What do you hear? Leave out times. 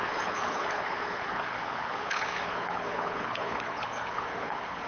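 Outdoor ambience: a steady wash of distant road traffic that slowly fades away, with a few faint, short high bird chirps and small clicks over it.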